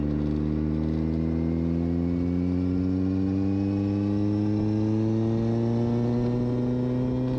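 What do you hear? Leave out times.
Kawasaki Z900's inline-four engine at track speed, heard onboard with wind rushing over the microphone. The revs drop, climb again and hold steady.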